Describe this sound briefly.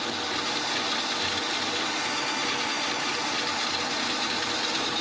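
Electric drum-type drain auger running, its spinning cable rattling steadily as it is fed into a kitchen sink drain line clogged with grease.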